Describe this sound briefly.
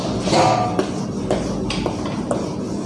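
Cloth wiping a whiteboard clean: soft rubbing strokes.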